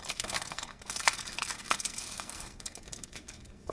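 A clear plastic sticker sleeve crinkling and crackling as a sticker sheet is slid out of it. The crackle is dense at first and thins out toward the end.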